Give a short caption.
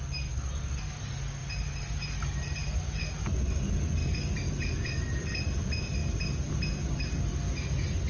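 Crickets chirping: a steady high insect trill with short chirps repeating at an even pace, over a low steady hum.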